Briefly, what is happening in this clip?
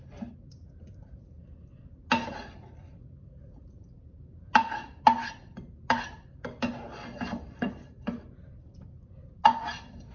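A spoon scooping macaroni and cheese from a bowl, scraping and clinking against it in irregular strokes. Several of the clinks ring briefly.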